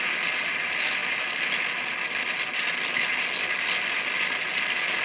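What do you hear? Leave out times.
Jeweller's gas soldering torch burning: a steady rushing hiss with faint whistling tones, as the flame heats a sterling silver ring to flow hard solder.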